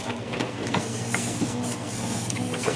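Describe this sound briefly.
Peterbilt log truck's diesel engine running steadily, driving the hydraulic knuckle-boom loader as it swings, with a handful of sharp knocks and clunks scattered through.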